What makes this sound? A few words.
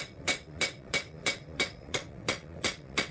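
hammer and anvil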